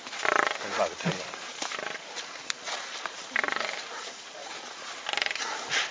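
Harsh, rasping animal calls from a pride of lions struggling with a Cape buffalo: three bursts, about half a second in, near the middle, and near the end.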